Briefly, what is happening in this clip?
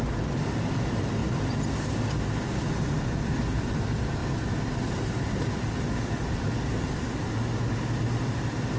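A car moving slowly, heard from inside the cabin: a steady low engine and road hum.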